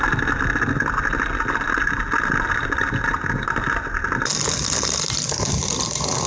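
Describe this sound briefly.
Hot oil sizzling and bubbling around chocolate in a glass: a steady crackling hiss that changes character abruptly a few times.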